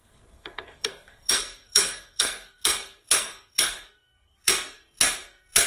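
Hammer striking a manual impact screwdriver to break loose the Phillips screws on a centrifugal clutch: a few light taps, then about nine sharp, ringing metal-on-metal blows, roughly two a second, with a short pause just after the sixth.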